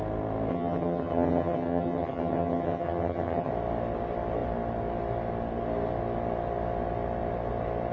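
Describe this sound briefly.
Kove 450 Rally's single-cylinder 450 cc engine running hard at speed on a gravel road, heard from on the bike.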